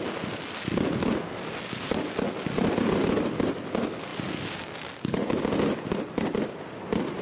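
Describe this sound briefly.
Aerial fireworks bursting overhead: a rapid, unbroken barrage of bangs and crackles with no pause.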